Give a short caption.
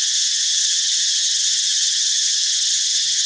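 Steady chorus of insects: a continuous, shrill, high-pitched buzz that does not let up.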